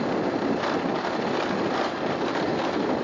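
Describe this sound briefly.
Motor scooter ridden over a gravel track: its small engine runs steadily under a continuous crackle and rattle from the tyres and bodywork on the rough surface.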